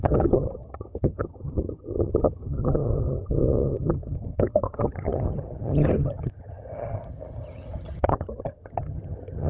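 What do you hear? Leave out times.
Muffled underwater sound around a submerged GoPro in its waterproof housing: water gurgling and sloshing with a low rumble and scattered knocks as the camera moves.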